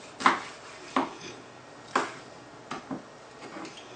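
Kitchen knife halving limes on a wooden cutting board: a series of sharp, separate knocks as the blade goes through and strikes the board, the loudest about half a second and about two seconds in.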